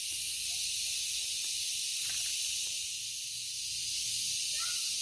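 Steady, high-pitched insect chorus: an even hiss that neither pulses nor breaks.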